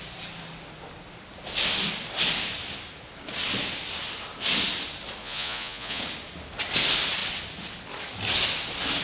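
A person moving with a wooden jo staff: a run of short hissing rushes, about one a second and unevenly spaced, from the body, breath and staff in motion.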